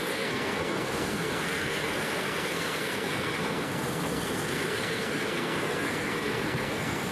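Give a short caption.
PKP EP07 electric locomotive and its train of passenger coaches passing along the platform at speed.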